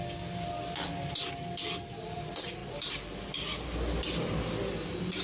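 Metal ladle scraping and clanking against a steel wok as long beans are stirred in a sizzling adobo sauce. There are about nine sharp strokes at uneven intervals over a steady low sizzle.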